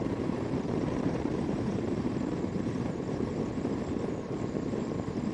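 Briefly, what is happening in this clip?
Motorcycle at road speed, heard from the rider's own bike: steady wind rush on the microphone mixed with the engine running.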